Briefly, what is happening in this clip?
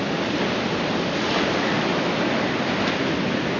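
Ocean surf breaking and washing up a sandy beach.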